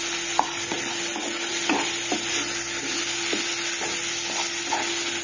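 Chopped onions and tomatoes frying with a steady sizzle in a granite-coated nonstick pan, stirred with a spatula that scrapes and knocks against the pan about once a second. This is the onion-tomato masala base cooking down with its spice powders.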